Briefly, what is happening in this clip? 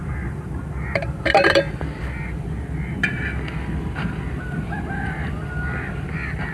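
Birds calling in a run of short, repeated calls.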